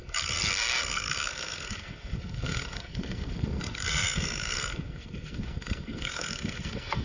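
AVET conventional reel being cranked in a run of short whirring bursts with brief pauses, its gears winding line back in while a hooked white sturgeon is being fought. Wind rumbles on the microphone underneath.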